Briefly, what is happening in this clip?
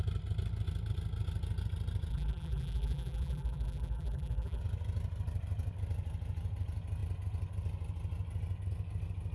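A 1964 MGB roadster's 1.8-litre four-cylinder engine runs at a steady low speed as the car drives slowly past.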